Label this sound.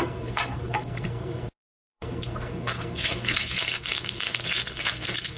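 foil wrapper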